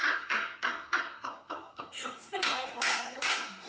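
Women laughing hard in quick repeated bursts, with three loud claps about 0.4 s apart a little past halfway.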